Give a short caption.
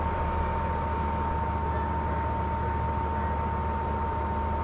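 Steady hiss and low hum with a constant single-pitched tone.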